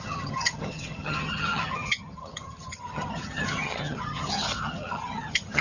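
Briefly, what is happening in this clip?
Chickens clucking in the background.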